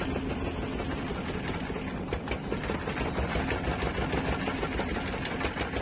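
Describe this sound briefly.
A small motorboat's engine running steadily close by, with fast even pulses and a steady low hum.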